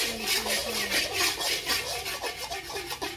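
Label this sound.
spatula scraping wok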